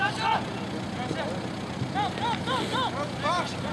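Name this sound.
shouting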